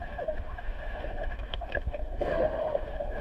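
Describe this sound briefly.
Swimming-pool water heard from a camera held underwater: muffled bubbling and gurgling over a low rumble, with scattered small clicks.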